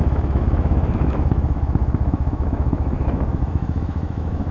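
Royal Enfield Himalayan's single-cylinder engine running as the motorcycle rolls along at a steady pace, a pulsing low rumble with wind rush over it.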